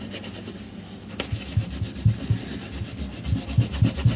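Gold crayon scrubbed back and forth across paper on a tabletop in quick colouring strokes, about four a second, getting louder about a second in.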